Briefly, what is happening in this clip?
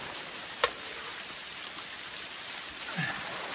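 Bare feet treading wet cob on a tarp over a steady rain-like hiss.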